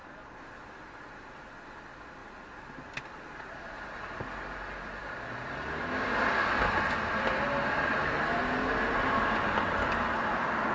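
Car pulling away from a standstill, heard from inside: quiet at first, then engine and tyre noise build over a few seconds as the engine pitch rises, and hold steady once under way. A single sharp click sounds just before it moves off.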